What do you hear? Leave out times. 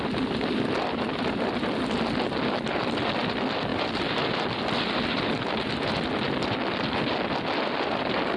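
Steady wind rushing over the microphone of a camera riding on a mountain bike. Under it, tyres crunch over a gravel dirt track and the bike rattles with frequent small clicks.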